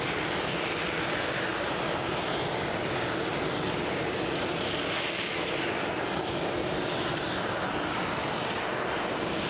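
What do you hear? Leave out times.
TM65 Tordenskjold liquid-oxygen-fed rocket booster engine firing on a static test stand: a loud, steady rocket exhaust noise. It is a smooth burn with no oscillations in the engine.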